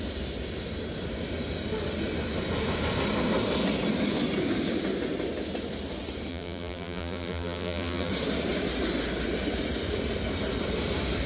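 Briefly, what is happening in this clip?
CSX freight train's hopper cars rolling past close by: a continuous loud rumble of steel wheels on the rails that swells and eases slightly as the cars go by.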